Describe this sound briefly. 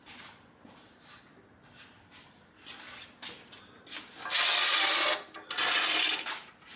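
Handling noise: faint light taps and rustles.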